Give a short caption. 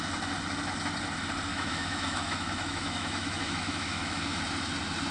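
Rice combine harvester running steadily while it cuts and threshes, a constant engine hum with a higher whine over it.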